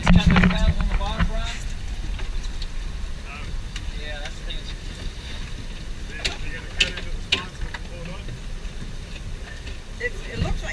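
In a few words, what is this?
kayak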